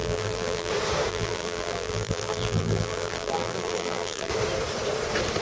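Bees buzzing in a steady, even hum, with a few faint clicks.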